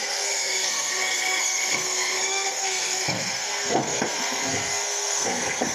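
Cordless drywall screw gun running with a steady whine while drywall is screwed up overhead, with a few knocks about three and a half seconds in.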